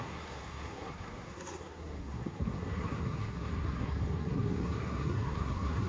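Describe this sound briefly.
Motorcycle engines running at low speed as the bikes slow almost to a stop.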